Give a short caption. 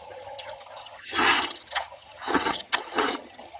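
Close-up mouth sounds of a person eating cured pork, Houttuynia leaves and noodles.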